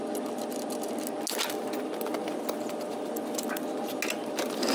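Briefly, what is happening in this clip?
Steady shop hum with scattered clicks of hand tools on engine parts.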